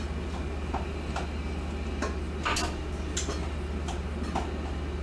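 A spoon clicking and scraping against a copper-coloured saucepan as green peas are scooped out: several irregular light clicks, the loudest about two and a half seconds in, over a low steady hum.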